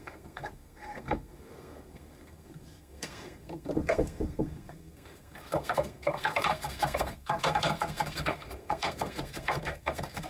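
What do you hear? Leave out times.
Cello clamps being fitted and screwed down along the edge of a cello as its top is glued back onto the ribs: scattered sharp clicks and knocks of wood and metal.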